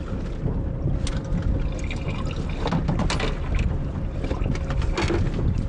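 Water lapping against a small fiberglass boat's hull, with a steady low wind rumble on the microphone. A few sharp clicks and knocks come from fishing tackle being handled on the deck, about halfway through and again near the end.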